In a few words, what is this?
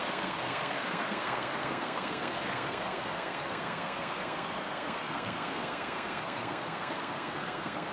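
stream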